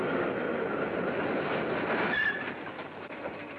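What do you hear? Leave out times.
Elevated train running past the platform, a loud steady rumble with wheel clatter.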